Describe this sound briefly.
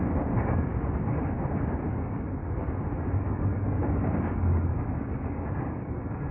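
Steady running noise of a KRL Commuter Line electric train heard from inside the carriage while under way.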